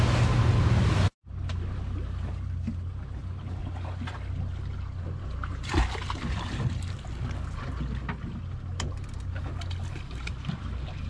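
Outboard-powered boat running at speed for about a second and a half, with wind and wake noise, then after a cut the outboards idling with a steady low hum, with scattered clicks and knocks of gear being handled and one thump about five and a half seconds in.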